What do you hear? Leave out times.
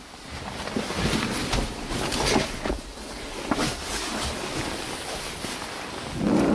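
Rustling and knocking handling noise from a handheld camera being moved close around a car's interior, with scattered short clicks.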